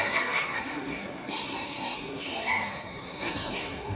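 Children's high-pitched voices calling out several times over the background murmur of a crowd talking in a large hall.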